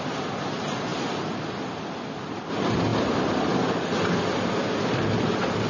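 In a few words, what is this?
rain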